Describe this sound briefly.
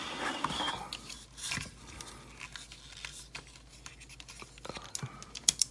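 Hard plastic parts of a Mastermind Creations Gravus transforming robot figure being handled: scattered small clicks and scrapes.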